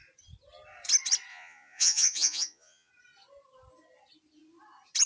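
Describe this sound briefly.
Caged crimson sunbird singing.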